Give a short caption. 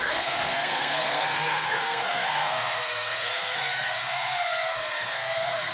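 Apex toy quadcopter's motors and propellers buzzing in flight, the pitch wavering up and down as it is steered.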